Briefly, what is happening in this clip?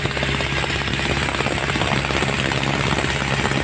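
Wooden river boat's open inboard engine running loudly and steadily.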